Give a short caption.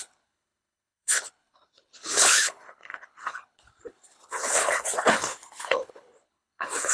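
Tent footprint fabric rustling as it is pulled from its stuff sack and unfolded by hand: a few short scuffs.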